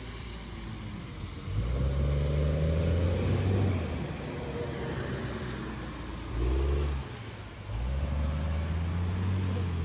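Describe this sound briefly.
Low-floor diesel transit bus driving on a wet road. The engine revs up in several rising pulls as the bus accelerates and shifts, drops back and fades around the turnaround.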